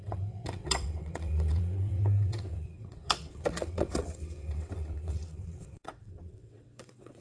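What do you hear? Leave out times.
Sharp plastic clicks and knocks as a replacement lithium-ion battery pack is seated in a Samsung robot vacuum's battery bay and the cover is fitted.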